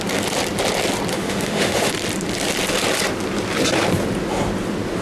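A clear plastic bag crinkling as it is handled, with irregular rustles and one louder, sharp sound about three and a half seconds in.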